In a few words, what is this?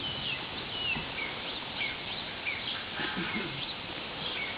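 bird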